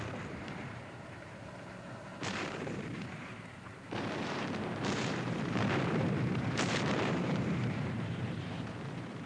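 A building blowing up in a run of explosions: a continuous deep rumble broken by several sharper blasts, dying away near the end.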